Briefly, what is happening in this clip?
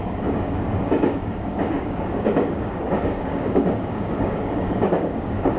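Meitetsu 3500-series electric train running.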